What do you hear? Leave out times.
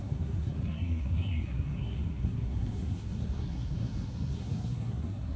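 Woodland ambience.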